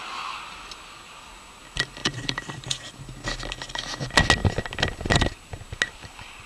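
Dashcam being handled and turned on its mount: a run of close clicks, knocks and rattles, loudest about four seconds in, over faint cabin road noise.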